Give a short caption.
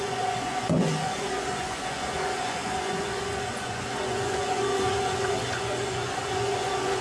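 A steady mechanical hum with a held mid-low tone, a motor or air-handling machine running without change.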